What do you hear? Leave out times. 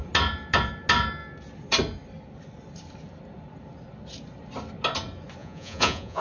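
Sharp metal knocks, each with a brief ring, from steel parts of a Honda Civic's front suspension being struck as the ball joint is fitted to the lower control arm.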